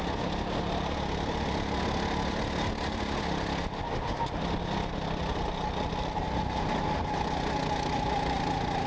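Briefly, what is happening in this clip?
Go-kart engine running hard under race throttle, heard from on board the kart, its pitch dropping and climbing as the driver lifts and accelerates through the corners.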